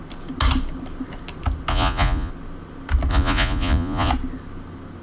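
Typing on a computer keyboard to enter a new password: short runs of keystroke clicks with pauses between them, and one sharper key strike about half a second in.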